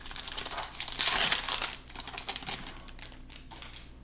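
A 2023 Panini Mosaic No Huddle football card pack being torn open by hand, its wrapper crinkling. The crinkling is loudest a little past a second in and trails off toward the end.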